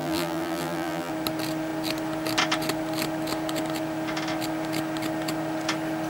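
Hand-held engraving scraper shaving the metal of a coin as a design is carved, heard as a run of small, irregular scratchy ticks over a steady hum.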